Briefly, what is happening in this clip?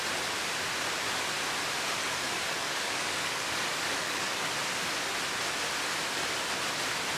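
A multi-tiered waterfall pouring over stepped rock terraces, a loud, steady rush of water with no change in level.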